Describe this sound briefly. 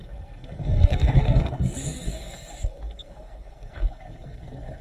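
Scuba diver's regulator heard underwater: a short high hiss on some inhales.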